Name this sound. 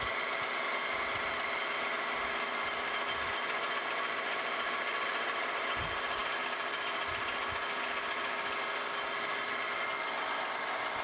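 milling machine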